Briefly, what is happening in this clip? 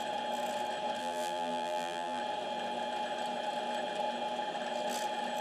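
Harbor Freight mini lathe running steadily with a whine while it turns a camshaft.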